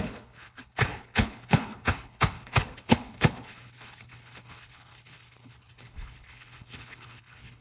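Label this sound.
hand clapping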